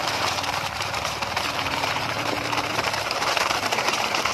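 Plastic toy dump truck loaded with dirt, pushed by hand so its plastic wheels roll and crunch steadily over gravelly ground.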